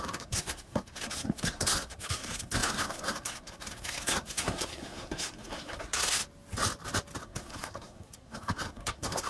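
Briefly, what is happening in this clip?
White foam incline risers being handled and set down one after another on the layout board: irregular light taps, clicks and scuffs of foam against the board and against each other. A faint steady hum sits underneath.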